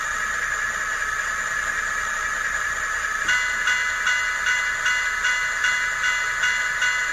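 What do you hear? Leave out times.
DCC sound-decoder diesel locomotive sounds from an HO-scale Athearn GP38, played through a small temporary test speaker: a steady idle with a few sharp clicks.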